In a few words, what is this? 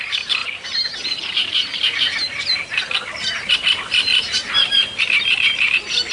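bird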